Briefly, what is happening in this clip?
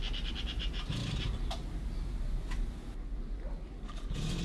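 Chainsaw revving in two short bursts with a fast rattling chatter.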